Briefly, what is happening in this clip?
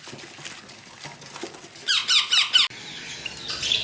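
Parrots squawking and chattering in fast, high-pitched strings of calls.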